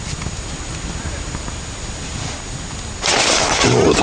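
A low steady rumble, then about three seconds in a sudden burst of rustling and clicks as a perch is hauled up through an ice-fishing hole by hand on the line.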